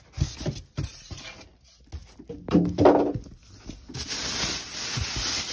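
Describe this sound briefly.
Cardboard box and foam packing being handled and pulled open around a new washing machine.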